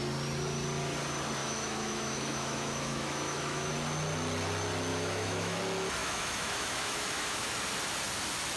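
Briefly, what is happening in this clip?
Turbocharged 4.8-litre LS V8 running on an engine dyno during a power pull, with a high turbo whine that slowly climbs.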